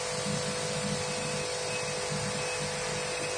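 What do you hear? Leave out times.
Quick 850A hot air rework station's air supply running on after switch-off with a steady hum and hiss, cooling the heater and handpiece before the station shuts itself off.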